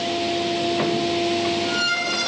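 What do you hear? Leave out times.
Sliding-table panel saw running and cutting through a large laminated panel: a steady blade whine under a rough, continuous cutting noise.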